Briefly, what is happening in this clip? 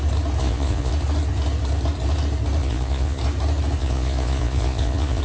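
A Box-built big-block Chevy V8, a 427 stroked to 490 cubic inches and fed by a four-barrel carburetor, running steadily on an engine stand.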